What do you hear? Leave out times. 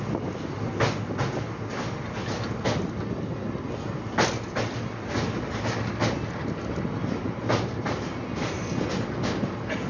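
Train running at speed across a bridge: a steady rumble of wheels on rails, with repeated sharp clacks as the wheels pass over rail joints.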